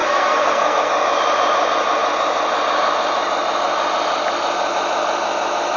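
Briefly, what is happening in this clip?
Small boat motor running steadily, heard from aboard the boat.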